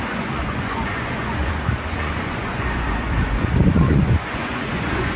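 Outdoor ambience: wind rumbling on the microphone over a steady background hiss, with one louder buffet of wind about three and a half seconds in.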